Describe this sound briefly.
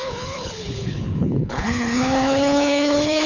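Radio-controlled monster truck's motor running hard as it drives, its pitch rising and falling with the throttle.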